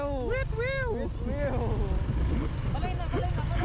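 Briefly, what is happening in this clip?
Motorcycles on the move, a steady low rumble of engines and wind.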